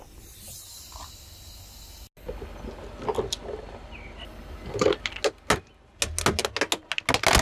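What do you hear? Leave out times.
Things being crushed under a car tyre: a series of sharp cracks and crunches, some coming in quick clusters.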